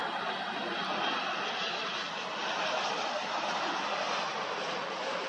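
Jet engines of a four-engine Boeing 747 freighter on final approach with gear down: a steady, loud rushing noise with a faint whine running through it.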